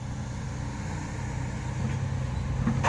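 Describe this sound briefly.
Heavy diesel engines of an excavator and a dump truck running steadily on an earthworks site, with a few sharp knocks and clanks standing out.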